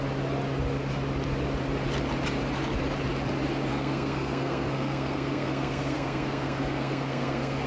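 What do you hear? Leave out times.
Steady low mechanical hum that holds one pitch throughout.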